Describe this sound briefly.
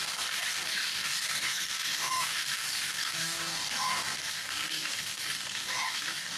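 Fish pieces deep-frying in soybean oil in a wok, a steady sizzle.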